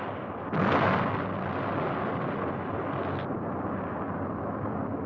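Atlas rocket booster exploding: a sudden loud blast a little under a second in, over and then followed by a steady roar of the burning fuel.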